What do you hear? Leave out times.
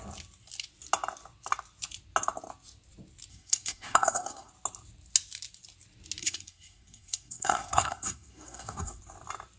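Pomegranate rind and pith torn apart by hand, with the seeds breaking loose and dropping into a metal bowl in irregular crackles, snaps and small clicks.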